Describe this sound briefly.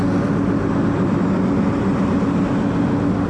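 An engine running steadily with a constant drone.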